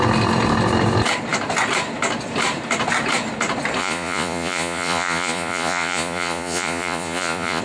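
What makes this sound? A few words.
treadmill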